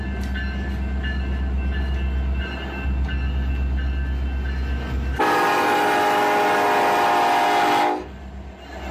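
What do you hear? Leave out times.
BNSF diesel freight locomotives passing close by with a steady low engine rumble.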